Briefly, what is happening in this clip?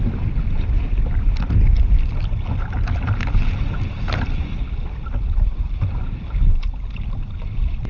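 Wind rumbling on the microphone of a sea kayak surfing downwind through choppy waves.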